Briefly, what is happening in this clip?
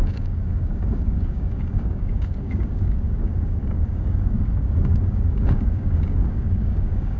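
Car driving slowly, heard from inside the cabin.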